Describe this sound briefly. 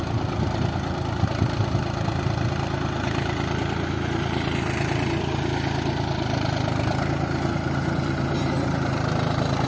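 Mahindra tractor's diesel engine running steadily as it drives its iron cage wheels through flooded paddy mud while puddling the field.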